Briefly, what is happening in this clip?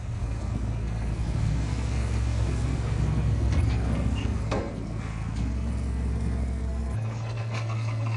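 Heavy diesel earthmoving machine engine running under load.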